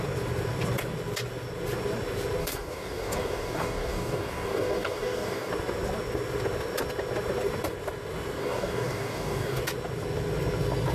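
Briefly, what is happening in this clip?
Plastic back cover of an LCD monitor being pried off by hand: scattered sharp clicks and snaps from the casing and its clips.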